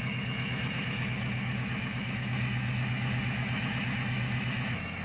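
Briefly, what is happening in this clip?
Ford 6.0 Power Stroke V8 turbo-diesel running with a KC Turbos 10-blade turbocharger.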